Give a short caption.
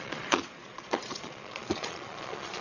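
Cardboard shipping box being opened by hand: packing tape pulled off and the flaps handled, in a run of short scrapes, rustles and knocks.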